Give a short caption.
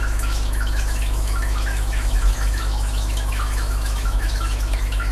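A steady low hum with many faint, irregular small ticks over it.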